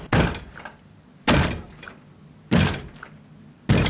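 Heavy pounding blows at a steady pace, four of them about a second and a quarter apart, each a sharp thud that rings off briefly.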